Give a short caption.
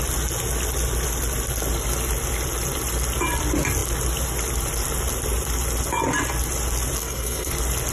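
Potato sticks and taro stolons frying in oil in a saucepan with a poured poppy-seed and mustard batter, giving a steady sizzle. A few light knocks against the pot sound along the way.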